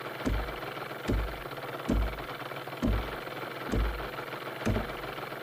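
A slow, even series of low thumps, one a little under every second, each with a short click on top.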